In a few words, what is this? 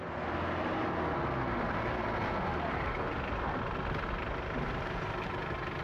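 car engine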